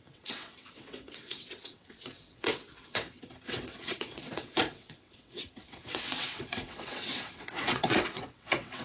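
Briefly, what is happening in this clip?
Cardboard blind-box packaging being handled and opened by hand: irregular tearing, crinkling and scraping with scattered taps and clicks.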